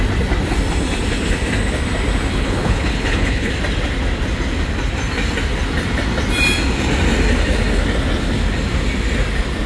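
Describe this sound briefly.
Freight cars of a Norfolk Southern trash train rolling past, a steady heavy rumble of steel wheels on rail.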